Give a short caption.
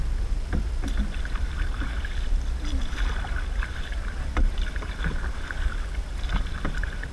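Canoe being paddled: water lapping and splashing along the hull with the paddle strokes, with scattered small knocks and a steady low rumble.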